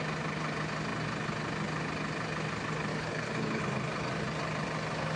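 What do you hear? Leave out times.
Hino small dump truck's diesel engine idling steadily while the raised dump bed is lowered.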